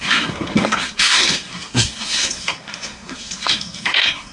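The factory distributor being worked loose and lifted out of a 5.9 Magnum V8 by hand: scattered scrapes, rustles and clicks of metal parts, with a low knock about two seconds in and a sharper clack about four seconds in.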